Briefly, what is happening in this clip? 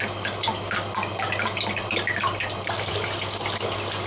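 Oil, water and soy sauce bubbling in a hot cast-iron kazan, with many scattered small pops and crackles, as soy sauce is poured in.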